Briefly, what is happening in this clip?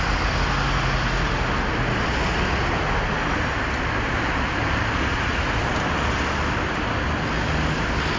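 Steady road-traffic noise with the low hum of vehicle engines.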